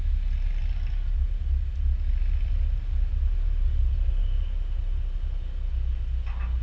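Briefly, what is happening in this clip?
Wind buffeting the microphone of a camera held on a pole outside a car window: a steady, unsteady-textured low rumble, with faint voices now and then.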